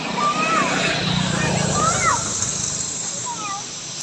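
About four short whistled calls, each arching up and down in pitch, over a low rumble that swells in the middle and fades near the end.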